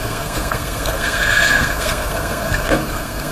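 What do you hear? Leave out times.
A metal screwdriver clicking against the back-panel screws and metal case of an MFJ-945E antenna tuner.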